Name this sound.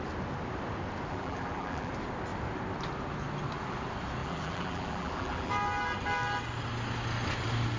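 bus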